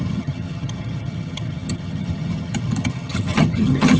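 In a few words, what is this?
clicks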